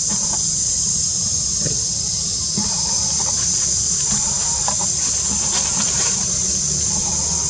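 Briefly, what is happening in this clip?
A steady, high-pitched drone from a chorus of insects that goes on without a break.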